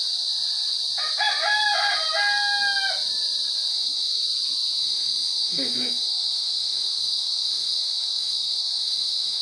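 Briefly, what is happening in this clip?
A steady high-pitched drone of insects throughout.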